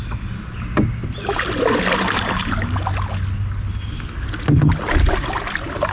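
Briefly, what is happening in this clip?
Small fishing boat on the water.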